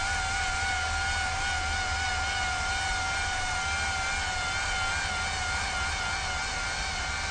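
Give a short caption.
Coaxial copter's counter-rotating propellers and brushless motors whining steadily in flight, the pitch wavering slightly.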